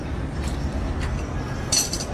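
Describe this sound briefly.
Light metal-on-metal clinks of an open-end spanner against the mandrel and cutting disc fitted in a drill: a few short clicks.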